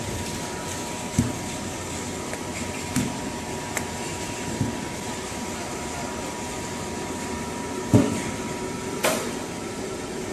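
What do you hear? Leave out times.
Cash register paper roll slitting and rewinding machine running with a steady hum and a thin whine.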